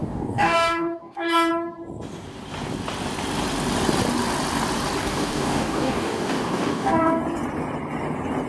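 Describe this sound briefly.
Apolo diesel passenger railcar sounding its horn: two short blasts.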